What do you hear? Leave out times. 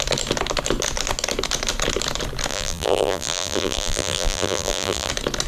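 Fast, continuous typing on the alpha keys of a Topre electro-capacitive keyboard: a Realforce 86U's PCB, stock steel plate and OEM variable-weight rubber domes with unlubed housings, built into a Sho SRX aluminum case with no foam. A dense, even stream of keystrokes.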